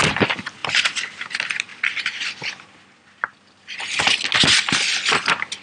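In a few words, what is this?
rustling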